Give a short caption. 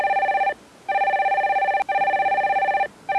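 A phone ringing.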